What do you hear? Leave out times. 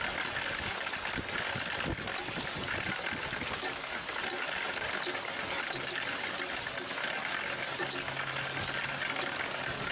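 1910 Hercules chain-and-washer water pump turned by a horse gear: the chain and washers rattle and clatter steadily as they run up the pipe lifting water.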